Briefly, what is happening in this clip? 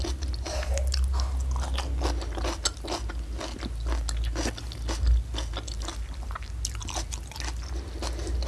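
Close-miked chewing and mouth sounds of someone eating rice and fish in green chili sambal by hand.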